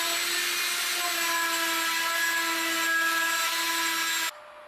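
Woodworking machine motor running at speed: a steady high whine over a hiss, which cuts off abruptly nearly four and a half seconds in.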